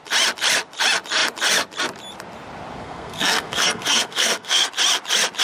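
Milwaukee M12 cordless drill/driver driving screws through a solar light's mounting holes into a wall. It runs in two spells of short, rapid pulses, about four or five a second, with a pause of over a second between them, one screw per spell.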